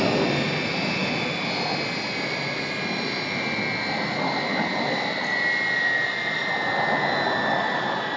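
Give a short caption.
Turbofan jet engines of an Embraer KC-390 whining over a steady rush of air noise, the whine falling slowly and steadily in pitch as the engines wind down.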